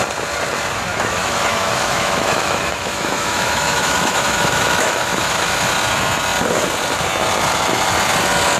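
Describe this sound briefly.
Fireworks and firecrackers going off: scattered bangs and pops at irregular intervals over a steady din.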